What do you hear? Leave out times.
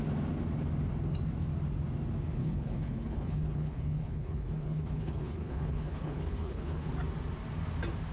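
Steady road-traffic noise from passing cars and motorbikes.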